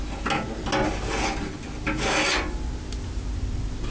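Metal hard-drive trays being slid out of a computer case's drive bay: two sharp clicks, then two scraping slides of metal on metal, and another click near the end.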